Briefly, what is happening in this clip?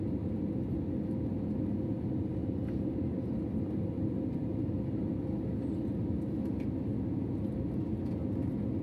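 Inside a twin-jet airliner's cabin, by the wing: a steady jet-engine hum on final approach.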